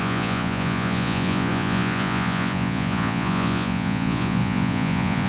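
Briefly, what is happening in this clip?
Several rental go-kart engines running together at low revs: a steady, even drone with no revving up.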